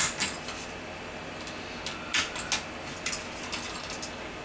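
Plastic push-pin fasteners holding a CPU heatsink to the motherboard clicking as they are twisted and pulled free: two sharp clicks about two seconds apart, each followed by a lighter tick, with faint ticks in between.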